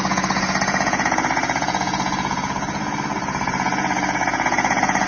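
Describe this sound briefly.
Hanix H08 mini excavator's engine running steadily.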